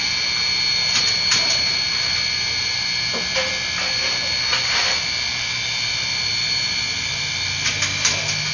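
Queensland Rail BB18¼ class steam locomotive standing at the platform: a steady high whine over a low hum, with a few sharp clicks about a second in and again near the end.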